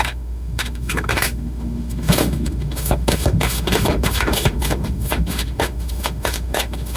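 A deck of oracle cards being shuffled by hand: soft, scattered card clicks that become a dense, quick riffle about two and a half seconds in.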